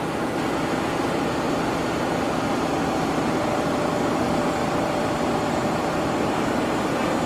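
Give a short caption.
Bombardier R62A subway train moving slowly along the track: a steady low rumble.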